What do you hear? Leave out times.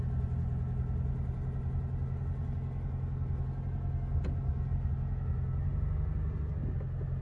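Classic VW Beetle's air-cooled flat-four engine running while driving, heard from inside the cabin.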